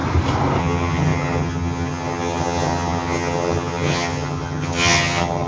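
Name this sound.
traffic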